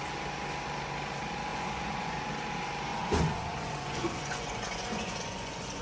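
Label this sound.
machine hum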